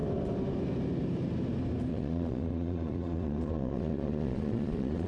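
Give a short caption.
Several sportbike engines running together, their pitches rising and falling as they accelerate and shift.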